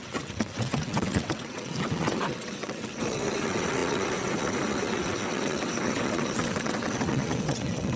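Mountain bike clattering and rattling over rough trail, with many sharp knocks and clicks for about four seconds. Then a steady rush of tyre and wind noise as it rolls on.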